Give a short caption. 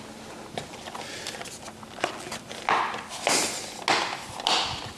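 Handling noise from a plastic motorcycle frame cover and wiring harness being pressed and pulled.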